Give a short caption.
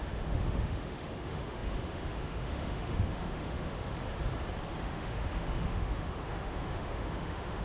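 Sea waves washing against a rocky shoreline in a steady wash, with wind buffeting the microphone and adding a low rumble.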